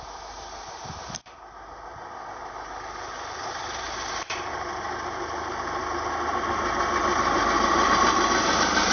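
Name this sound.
rail trolley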